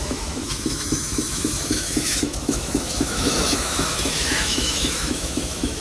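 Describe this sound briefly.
A machine running.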